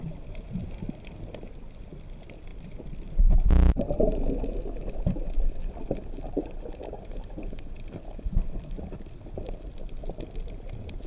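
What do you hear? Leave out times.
Underwater sound picked up by a camera in its housing while swimming over a reef.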